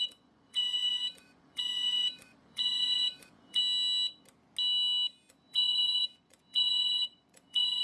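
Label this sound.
fire alarm horn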